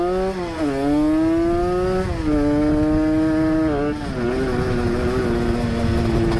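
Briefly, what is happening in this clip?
Two-stroke single-cylinder Kawasaki Ninja motorcycle engine under hard throttle.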